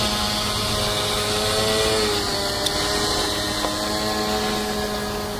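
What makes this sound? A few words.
RC aircraft motor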